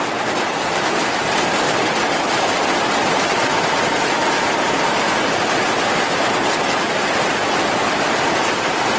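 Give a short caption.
Heavy rain falling in a steady downpour: an even hiss that holds without a break.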